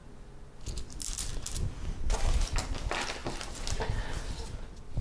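Strands of African recycled glass beads clicking and clattering against one another as they are handled and laid down on a pile of other strands. The clicks start about half a second in, with soft handling bumps among them.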